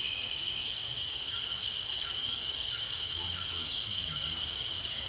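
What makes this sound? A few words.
insects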